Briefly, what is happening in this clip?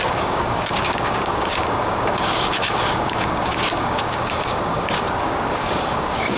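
Steel patch piece being handled and set against a truck's rusty sheet-metal floor pan: scattered light metallic clicks, taps and scrapes.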